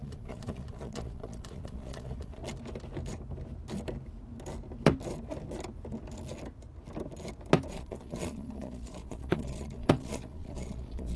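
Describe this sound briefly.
Socket wrench working on a 10 mm bolt under a car's dashboard: quick, irregular metallic clicking and clinking.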